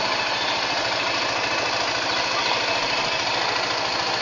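K-Lion Santa 200 quad bike's engine idling steadily.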